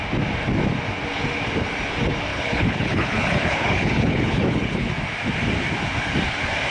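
The CFM56 turbofan engines of an Airbus A320-214 running at low taxi thrust: a steady high whine over a continuous low rumble.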